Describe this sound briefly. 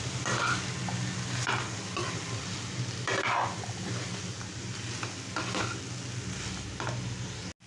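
A metal spatula stirring and scraping chickpeas and potato chunks around a nonstick frying pan, over a steady sizzle of frying masala.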